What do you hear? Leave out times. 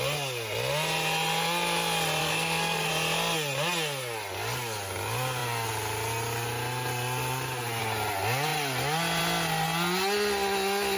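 Husqvarna gas chainsaw carving wood, its engine revving up and dropping back again and again as the chain cuts in and backs off.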